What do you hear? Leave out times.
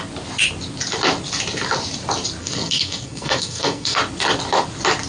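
Crunchy caramel macchiato cereal being chewed, mixed with a spoon clicking and scraping in a plastic bowl.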